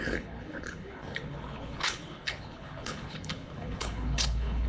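Close-up eating sounds: a person chewing and biting, with sharp, irregular crisp clicks and crunches a few times a second apart.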